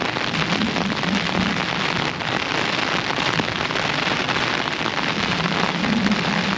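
Heavy rain hammering on the flysheet of a Big Sky Chinook 1P tent, heard from inside the tent: a dense, steady patter of drops.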